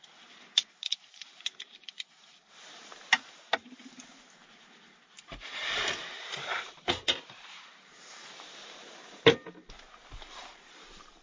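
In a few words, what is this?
paper bag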